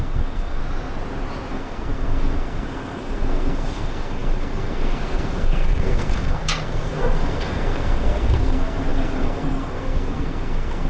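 Loud rumbling noise from a handheld camera being moved and handled while climbing outdoors, with a steady low hum underneath and a sharp click about six and a half seconds in.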